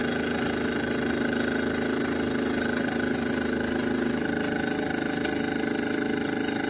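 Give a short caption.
Polly model vertical-boiler steam engine, built to Tubal Cain's design, running steadily under steam.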